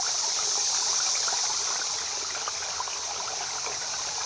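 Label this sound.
wind noise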